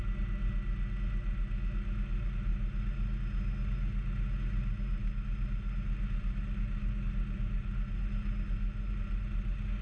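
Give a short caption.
Bell 206A helicopter heard from inside its cabin, its turbine engine and rotors running steadily: a loud, even low rumble with a thin steady whine above it.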